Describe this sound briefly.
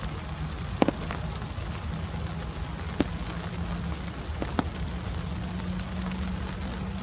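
Light rain: irregular drops tick sharply close by over a steady hiss and a low rumble.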